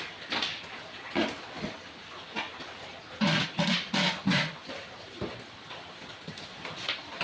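A large metal cooking pot set down on a wood-fire hearth, with its lid knocking and clanking: a cluster of loud clanks about three to four and a half seconds in, and lighter knocks before and after.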